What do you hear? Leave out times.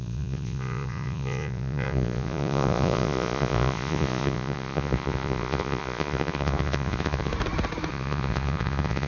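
An MK7 GTI and a Honda Accord 2.0T, both turbocharged four-cylinders, held at steady revs at the line.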